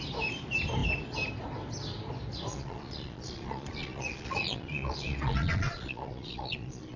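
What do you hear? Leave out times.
Chickens clucking.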